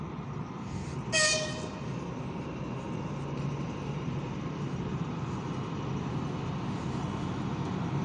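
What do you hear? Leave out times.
ChS7 electric locomotive creeping up to couple onto a passenger train.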